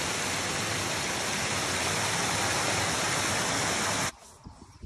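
Water pouring over a small weir in a stream, a steady rushing hiss of falling water. It cuts off suddenly about four seconds in.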